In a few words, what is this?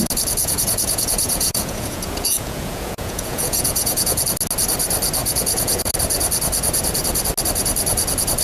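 file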